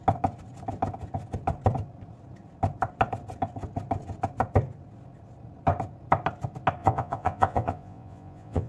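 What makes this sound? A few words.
knife chopping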